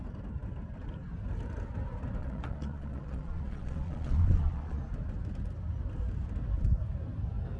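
Steady low rumble of wind and road noise from riding a bicycle, with a brief louder swell about four and a half seconds in.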